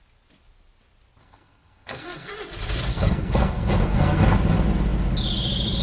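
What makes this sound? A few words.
truck engine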